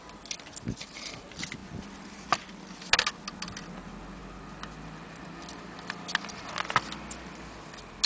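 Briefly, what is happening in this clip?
Irregular sharp metallic clicks and knocks from an antique Vienna wall clock's brass movement as it is handled.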